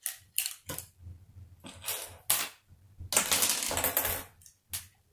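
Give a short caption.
Plastic K'nex rods and connectors clicking and rattling as an assembled section is handled and turned: a string of sharp clicks.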